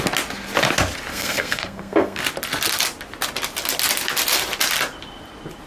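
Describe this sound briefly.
Kraft paper bag crinkling and rustling in the hands as it is handled and its top is folded over, a dense run of irregular sharp crackles that eases off now and then.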